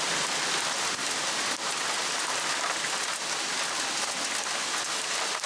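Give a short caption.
Steady rain falling, with thunder rumbling low several times.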